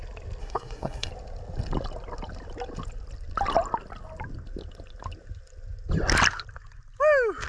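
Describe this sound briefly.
Water sloshing and gurgling, with many scattered clicks and knocks.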